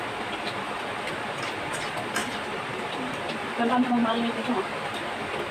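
A steady background hiss, with a few words of speech about three and a half seconds in.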